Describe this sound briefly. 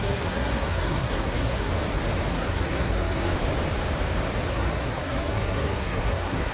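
Steady, loud outdoor roar of traffic.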